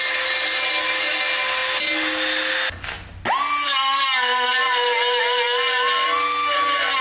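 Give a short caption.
Die grinder with a non-ferrous burr spinning up and grinding casting flash off an aluminium Turbo 400 transmission case.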